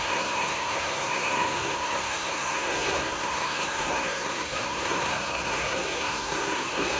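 Ryobi 18-volt 10-inch cordless chainsaw with a brushed motor cutting through a log. The motor whine dips and recovers in pitch as the chain bites. A short knock comes near the end.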